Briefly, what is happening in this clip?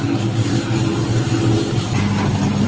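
Steady mechanical drone of a running motor, even in level throughout.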